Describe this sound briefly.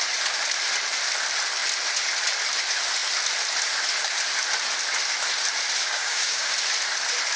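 Heavy storm rain coming down hard: a steady, dense hiss with fine pattering of drops, unchanging throughout.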